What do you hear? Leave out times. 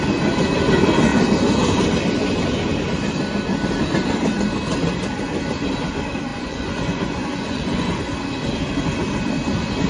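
Union Pacific tank car train rolling quickly through a grade crossing, a steady rumble of car wheels on the rails.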